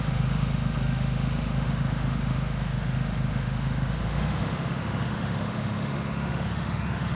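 Farm tractor and ATV engines running steadily at low speed as both vehicles pull away. The deepest part of the rumble eases a little past halfway through.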